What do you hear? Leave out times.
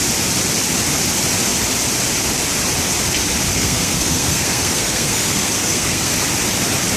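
Heavy rain pouring down in a steady hiss.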